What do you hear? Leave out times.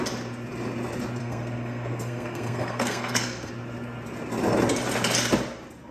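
Refrigerator door dispenser running as a cup is filled: a steady electric hum under an uneven rattling rush.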